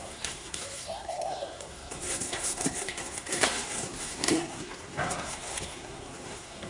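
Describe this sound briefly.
A dove cooing.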